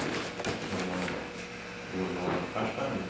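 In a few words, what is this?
speech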